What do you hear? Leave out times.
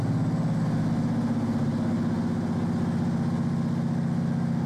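Inside a Class 153 single-car diesel railcar under way.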